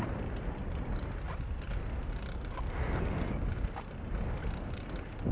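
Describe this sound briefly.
Wind rushing and buffeting over the microphone of an action camera on a moving bicycle, with the hiss of tyres on a wet road.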